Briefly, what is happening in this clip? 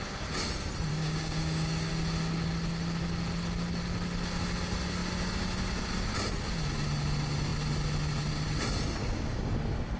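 Mazdaspeed3's turbocharged 2.3-litre four-cylinder heard from inside the cabin, pulling hard on track with wind and tyre noise.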